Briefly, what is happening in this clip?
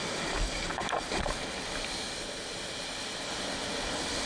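Steady rush of wind and water spray on a helmet camera while wakeboarding behind a boat.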